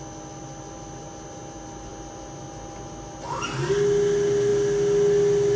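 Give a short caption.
Spindle of a Hardinge VMC-1000II CNC vertical machining center (8000 rpm spindle) running with a steady whine.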